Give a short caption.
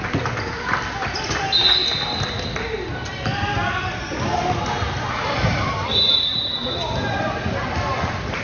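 A basketball dribbling and bouncing on a gym floor amid spectators' chatter, echoing in a large hall. Four short, shrill tones are spread through it.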